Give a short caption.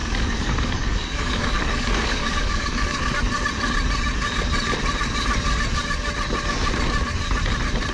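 Mountain bike riding over a rocky jeep trail: a steady rumble of wind on the microphone mixed with tyre and bike rattle noise.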